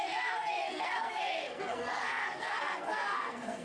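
A class of schoolchildren shouting a cheer together in unison, in short rhythmic phrases.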